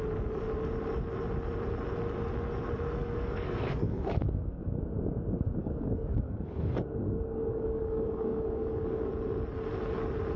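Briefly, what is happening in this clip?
Kingsong S18 electric unicycle riding on a knobby CST 186 off-road tyre.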